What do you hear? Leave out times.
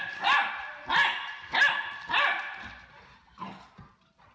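A puppy's high-pitched play barks and yips, coming in several quick runs of rapid barks with quieter gaps between.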